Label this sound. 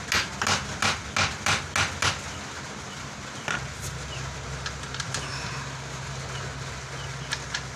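hammer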